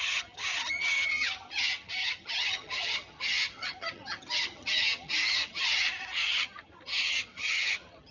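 Cockatoos screeching harshly over and over, about two screeches a second, as two birds squabble.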